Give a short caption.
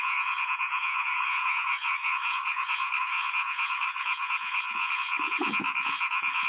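A dense chorus of many frogs calling at once, a steady, rapidly pulsing din that goes on without a break.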